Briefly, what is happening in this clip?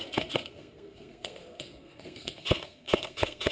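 Airsoft gunfire.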